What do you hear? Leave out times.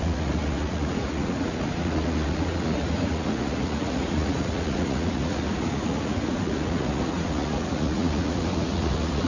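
Mountain creek rushing over boulders in small cascades and falls: a steady rush of white water.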